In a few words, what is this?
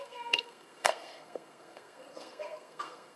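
chess pieces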